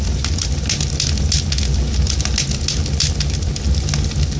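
Fire burning: a steady low rumble of flames with frequent sharp, irregular crackles and pops.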